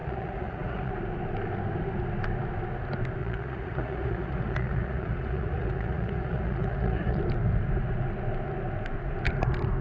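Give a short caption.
Steady engine and road noise of a vehicle under way.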